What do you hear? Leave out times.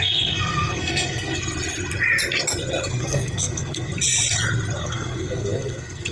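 Scattered light clicks and taps from hands handling the timing chain and engine parts, over a steady low background hum.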